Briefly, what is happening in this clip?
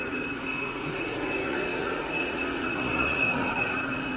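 Hoover AirLift Light upright vacuum cleaner running steadily with a high-pitched motor whine while it is pushed over carpet.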